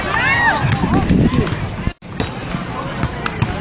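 A volleyball struck by players' hands and arms during a beach volleyball rally: sharp slaps on the ball, the loudest about a second in and again halfway through, with lighter ones near the end. Players' voices are heard around them.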